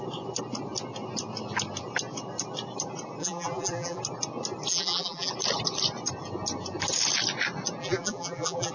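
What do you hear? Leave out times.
An 18th-century London silver fusee pocket watch with a verge escapement running, ticking rapidly and evenly.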